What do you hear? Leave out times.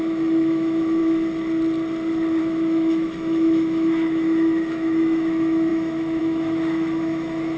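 Chairlift terminal machinery humming steadily at one constant pitch as the lift runs.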